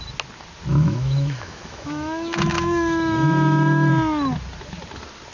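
Male lion giving soft, low roars, deliberately kept quiet so that rival males won't hear, together with a hyena's long eerie call. One short low roar comes about half a second in. The hyena's steady call runs for about two and a half seconds before dropping away, with the lion's low roar overlapping its middle.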